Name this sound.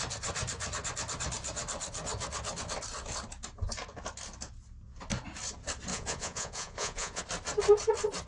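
ratchet wrench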